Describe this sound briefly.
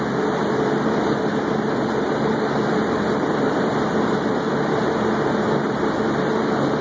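Engines of a 34-foot Albemarle sportfishing boat running steadily under way: a constant drone under a rush of wake water and wind.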